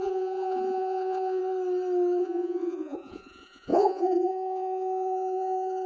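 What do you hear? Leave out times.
A golden retriever howling: two long, steady howls.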